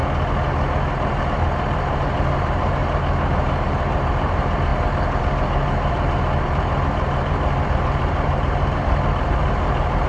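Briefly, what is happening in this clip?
A heavy vehicle's engine idling steadily, with no change in pitch.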